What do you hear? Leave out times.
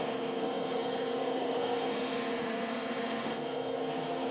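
Wood lathe running with a steady hum while a small hand-held tool scrapes into a spinning cherry workpiece, a hissing cut in repeated short passes.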